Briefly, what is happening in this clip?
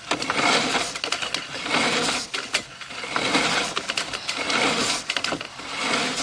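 Sewer inspection camera's push cable being pulled back through the line and taken up on its reel, an irregular mechanical rattle with many sharp clicks.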